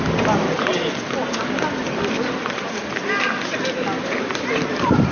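Busy street sounds at a pedestrian crossing: the voices of passers-by talking and the patter of quick footsteps on the pavement, with one louder voice about four and a half seconds in.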